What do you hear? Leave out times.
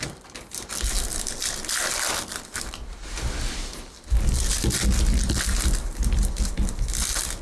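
Foil trading-card pack wrappers being torn open and crinkled by hand, in bursts with short quiet gaps between.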